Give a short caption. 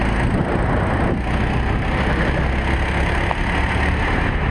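Racing kart's engine heard from on board at race pace, its pitch rising and falling repeatedly as the driver works the throttle.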